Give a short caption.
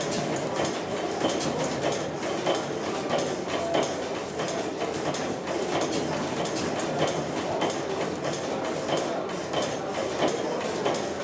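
Deutz type A horizontal crosshead stationary gas engine running.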